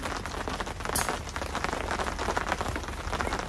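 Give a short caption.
Steady rain pattering on the tent fabric overhead, a dense patter of drops with a few louder ticks.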